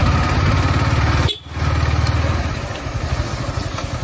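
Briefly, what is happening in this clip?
Motorcycle engine running steadily as the bike is ridden.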